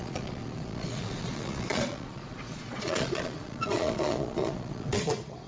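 Metal serving hatch of a retro soba and udon vending machine opening with a sharp clack about one and a half seconds in. It is followed by a run of knocks and scrapes as the cooked bowl of soba is lifted out through the hatch.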